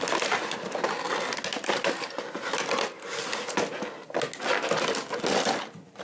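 Thin clear plastic blister tray crackling and clicking as its lid is pried open and handled, a dense run of sharp clicks that thins out near the end.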